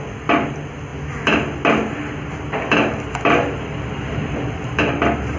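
A flat wooden spatula knocking and scraping against the sides of a metal pot while stirring wheat semolina cooking in milk. There are about eight sharp knocks at uneven intervals.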